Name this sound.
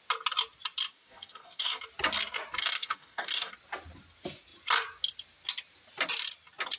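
ratchet wrench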